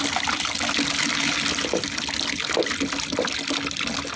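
Wet paper-pulp and sawdust slurry poured from a plastic jug into a perforated steel press cylinder, its water trickling through the mesh into a plastic basin below. A few louder drops fall near the middle.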